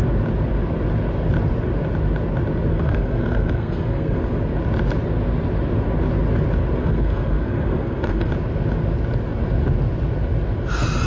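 Steady low rumble of a car in motion, heard from inside the cabin, with a few faint ticks.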